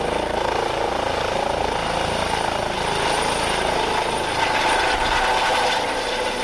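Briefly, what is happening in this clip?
Airbus EC135 T2+ helicopter with twin Turboméca Arrius 2B2 turboshafts lifting off and climbing overhead, its turbines and rotor running steadily and loud, with a thin high whine throughout.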